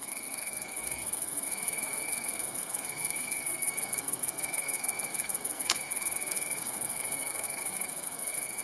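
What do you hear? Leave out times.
Insects trilling.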